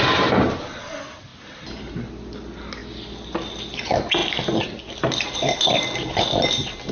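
A cloth whooshes as it is swept through the air at the start. Then a metal spoon clinks again and again against a ceramic cereal bowl as someone eats.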